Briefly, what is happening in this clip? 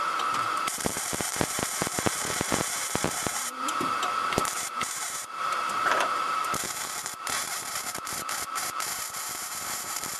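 MIG welder crackling and hissing in short runs that stop and start again several times: stitch welding a steel roll bar base plate to the floor sheet metal an inch and a half to two inches at a time.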